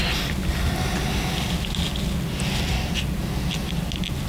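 Small scissors snipping through the leathery shell of a ball python egg: a few short, sharp clicks, the sharpest about two seconds in and several more close together near the end, over a steady low hum.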